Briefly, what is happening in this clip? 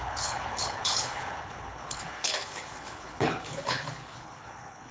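Metal tongs scraping and clicking against an aluminium bowl as crisp fried herbs are shaken out onto a plate.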